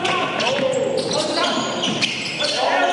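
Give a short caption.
Basketball bouncing on a hardwood gym floor and players calling out during a full-court scrimmage, echoing in a large gym.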